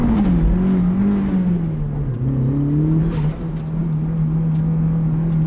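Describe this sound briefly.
Turbocharged four-cylinder engine of a 2004 Mazdaspeed Miata heard from inside the cabin.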